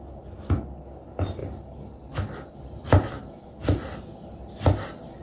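Kitchen knife chopping vegetables on a wooden board: seven sharp strikes, about one every three-quarters of a second.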